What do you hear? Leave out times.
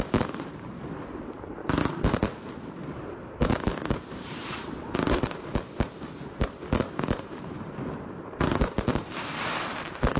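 Aerial fireworks bursting in rapid succession: many sharp reports arriving in quick volleys, one after another.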